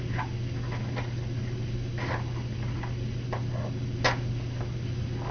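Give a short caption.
Steady low hum with small handling clicks and rustles as a cigarette is lit.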